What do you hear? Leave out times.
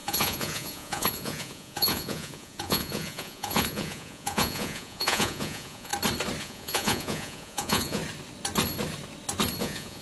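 Automatic 20 mm round steel bar cutting machine running its cycle.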